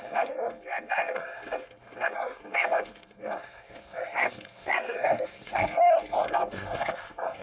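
Sled dogs in harness barking and yipping in quick, short calls that rise and fall in pitch, several a second, louder about two thirds of the way through.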